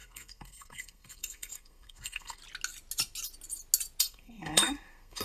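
A metal spoon and fork stirring a thin milky mixture in a glass bowl, with rapid, irregular clinks against the glass. About four and a half seconds in, a brief pitched sound dips and rises, louder than the clinking.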